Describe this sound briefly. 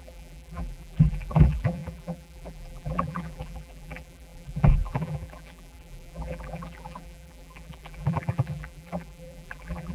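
Kayak paddle strokes.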